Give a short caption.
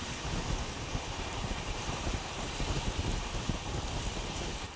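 Passenger train running at speed: a loud, steady rumble of the coaches with wind rushing over the microphone.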